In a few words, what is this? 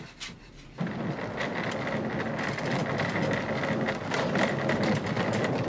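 street ambience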